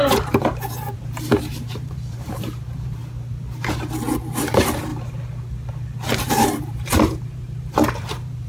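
Rustling and handling noises as clothing is pulled out of a cardboard parcel and held up, with a few sharp snaps, the loudest near the end, over a steady low hum.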